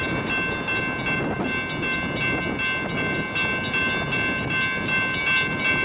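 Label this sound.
train horn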